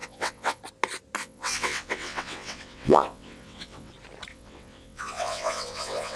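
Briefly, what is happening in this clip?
Small metal trowel scraping and tapping through dry cement powder on a board in quick strokes, with one louder knock.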